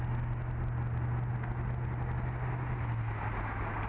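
Street traffic: a vehicle engine running with a steady low hum that weakens near the end, over the noise of the road.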